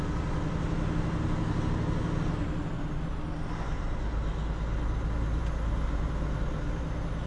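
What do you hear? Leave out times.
Tractor-trailer tanker truck's diesel engine and road noise heard inside the cab while driving: a steady drone whose engine note changes a few times.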